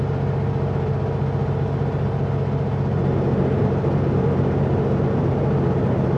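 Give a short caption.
Kenworth W900L semi truck's diesel engine running steadily at highway speed, with tyre and wind noise.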